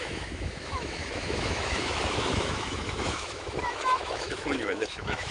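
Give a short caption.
Small waves washing onto a sandy shore, with wind rumbling on the microphone.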